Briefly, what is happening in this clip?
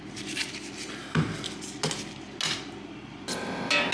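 Small steel parts of a Mauser C96 pistol handled on a work mat.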